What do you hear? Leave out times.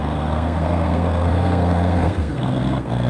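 Belarus tractor's diesel engine running hard, pulling a heavily loaded sugarcane trailer.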